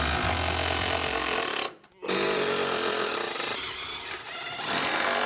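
Milwaukee M12 Surge impact driver driving screws through steel brackets into a wooden 2x6, with a loud hammering rattle in runs that stop briefly about two seconds in.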